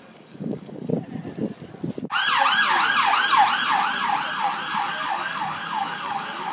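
Police car siren in its fast yelp mode: a rapid rising-and-falling wail, about three to four sweeps a second, that starts suddenly about two seconds in. Before it come a few low thuds.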